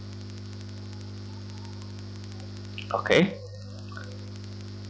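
Steady electrical mains hum: a constant low buzz with a stack of overtones, unchanging in pitch and level.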